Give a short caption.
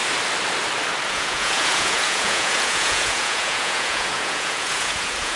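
Small waves of slushy, icy lake water washing onto a snowy shore.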